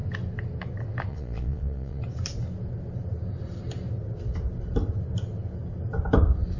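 Scattered light clicks and taps of a stirrer against a small plastic cup as black paint is mixed, with a few louder taps about six seconds in, over a steady low hum.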